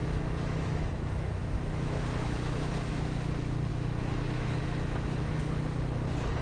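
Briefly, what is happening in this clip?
Motorcycle engine running steadily while riding on the road, with a rushing noise over it.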